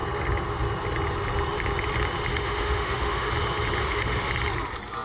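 Electric mixer running steadily at speed, beating cookie dough in a bowl with a constant motor hum and rattle. It eases off slightly near the end.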